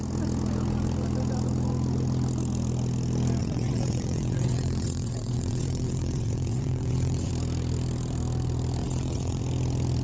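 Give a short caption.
Supermarine Spitfire Mk.XVI's Packard-built Merlin V12 engine running steadily at a low taxiing idle, a deep even drone with its propeller turning.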